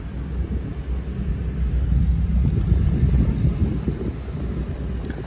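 Low, uneven rumble of air buffeting the microphone, with no clear tones or clicks.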